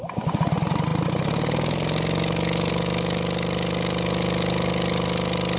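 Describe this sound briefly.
Drill spinning over the RedMax backpack blower's engine for a spark test on a new spark plug, the engine not firing.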